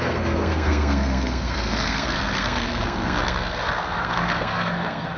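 Propeller-driven warbird's piston engine on a fast low pass. The engine note is loudest about a second in and drops in pitch as the plane goes by.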